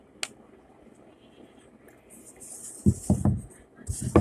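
Handling sounds of model boxcar parts being glued and fitted: a sharp click, then rustling and scraping with a few soft knocks, and another short rustle with a knock near the end.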